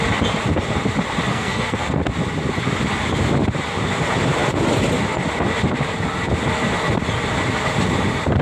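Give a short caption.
Passenger train running at speed, heard from an open coach door: a loud, steady rush of wheels on rails and air, with sharp knocks from the wheels at irregular moments and wind on the microphone.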